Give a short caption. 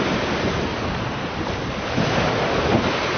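Black Sea surf washing against the shore, with wind blowing across the microphone.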